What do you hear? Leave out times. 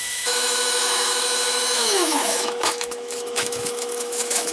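Belt grinder running while a steel knife blade is ground against its abrasive belt. Several clips are cut together, so the motor hum and grinding noise change abruptly a few times.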